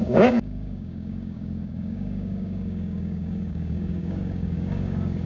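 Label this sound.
motorcycle exhaust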